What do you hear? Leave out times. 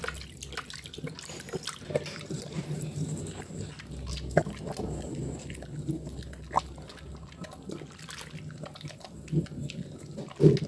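Soaked, softened bar of Harmony melon soap squeezed and rubbed between wet hands in a basin of water, making squishy squelching and splashing sounds. Many short wet clicks run throughout.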